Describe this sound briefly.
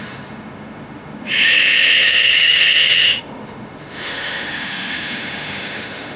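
A person breathing through a full-face gas mask.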